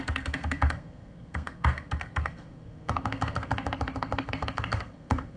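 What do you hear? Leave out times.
GK61X mechanical keyboard with lubed and filmed Gateron Red Ink V2 linear switches, a stainless steel plate and DSA keycaps, resting on a felt desk mat.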